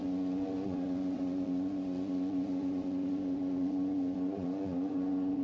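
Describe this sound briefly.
Jet-drive outboard motor on an aluminium jon boat running steadily at planing speed, holding one even pitch.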